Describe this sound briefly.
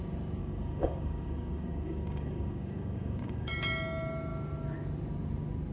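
London Underground station platform ambience: a steady low rumble of the train at the platform and the station.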